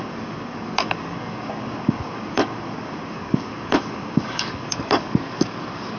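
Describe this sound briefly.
Scattered faint clicks, about a dozen at irregular intervals, from clicking and dragging with a computer pointer; otherwise near silence.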